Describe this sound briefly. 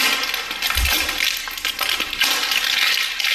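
1.5-inch painter's masking tape being peeled off its roll in several short, uneven pulls.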